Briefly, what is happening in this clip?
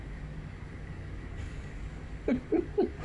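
A woman laughing hard.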